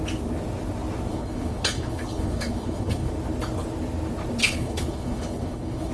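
A person chewing pizza with soft, scattered mouth clicks and smacks, two of them sharper, about one and a half and four and a half seconds in, over a steady low hum.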